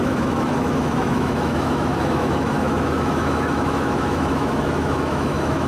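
Steady machine noise of a plastic pipe extrusion line running, a continuous low hum under a broad even whir.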